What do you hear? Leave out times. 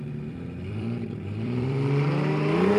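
Turbocharged Toyota 1JZ straight-six drag cars accelerating hard down the quarter mile, their engine notes climbing in pitch and stepping through gear changes over several runs that start and stop abruptly.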